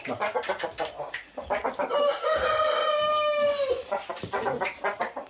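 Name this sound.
rooster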